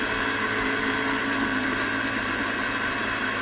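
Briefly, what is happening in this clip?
Steady rush of wind buffeting the microphone of an action camera on a motorcycle at highway speed, over the motorcycle engine running at a steady cruise.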